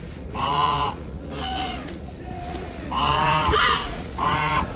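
Geese honking: a series of loud, repeated calls, the longest and loudest in the second half, a racket.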